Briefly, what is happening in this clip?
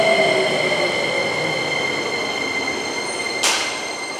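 Keikyu 2100 series electric train braking into a platform: a whine falls slowly in pitch as it slows.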